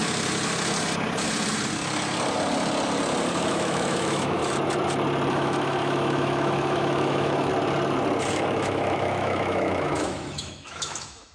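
Cordless impact wrench on a long extension running continuously, about ten seconds, undoing a rusted pickup-box bolt, then stopping abruptly.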